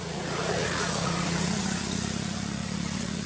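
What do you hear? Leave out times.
A motor vehicle's engine passing by.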